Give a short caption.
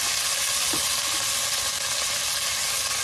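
Cubes of stewing beef sizzling as they sear in olive oil in an enamelled cast-iron pot, with a wooden spoon stirring and scraping the meat around.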